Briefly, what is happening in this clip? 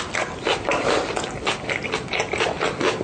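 Close-miked eating: biting, wet chewing and crisp crunching of carne asada, rice, salsa and tortilla chips, in a dense run of small crackles and clicks.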